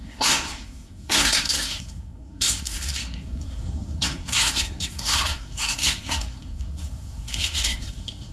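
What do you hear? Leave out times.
A DJI FPV drone's plastic shell and parts being pulled and broken apart by hand: irregular clicks, cracks and clinks with stretches of scraping.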